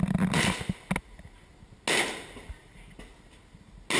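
Fireworks bursting: a fast run of bangs and crackle in the first second, then single sharp bangs about two seconds in and again near the end, each dying away.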